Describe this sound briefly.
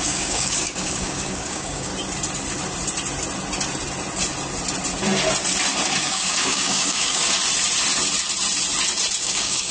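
Coal crusher running steadily with an engine under it: a continuous dense metallic rattle and hiss of coal being broken and thrown out.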